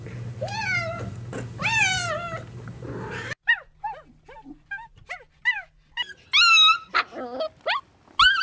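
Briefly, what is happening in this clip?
A string of different animal calls.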